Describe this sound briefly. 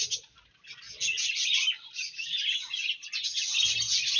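A colony of budgerigars chattering and warbling together, a dense stream of quick chirps.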